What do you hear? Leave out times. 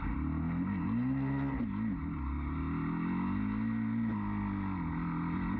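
Dirt bike engine being ridden hard on a woods trail.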